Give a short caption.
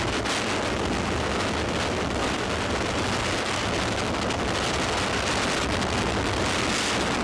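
Freefall wind rushing over the camera microphone of a skydiver in freefall.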